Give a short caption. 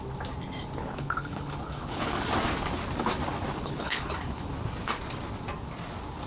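Skewered shrimp and vegetables sizzling on a tabletop grill, with scattered clicks and taps of chopsticks picking up food and setting it on a plate.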